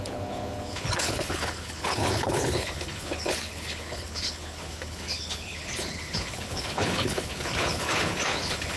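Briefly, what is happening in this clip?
A steady low hum.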